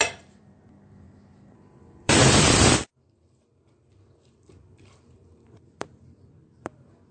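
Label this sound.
frying pan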